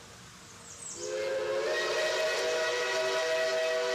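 Shay steam locomotive whistling: a loud, held chord of several notes begins suddenly about a second in, fills out with more notes half a second later, and carries on, over a hiss of steam.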